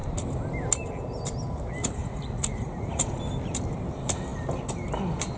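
A long-handled garden tool working through damp, lumpy soil to break the clods down, with short sharp scrapes or ticks about twice a second. Birds chirp faintly in the background.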